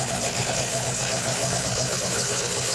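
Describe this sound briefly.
Water-cooled KTM 65 SX 65cc two-stroke single-cylinder engine in a moped frame, idling steadily with a small rise and fall in level.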